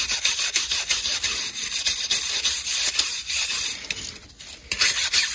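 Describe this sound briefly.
Brass wire brush scrubbing a wet steel combination-square rule.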